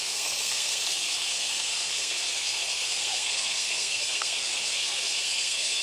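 Steady, high-pitched chorus of insects shrilling.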